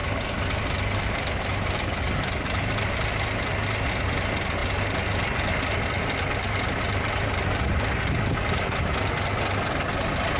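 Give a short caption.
A 1936 Rolls-Royce engine idling steadily.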